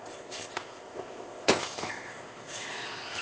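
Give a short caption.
Clinks, knocks and rustling of small metal tools and parts being handled.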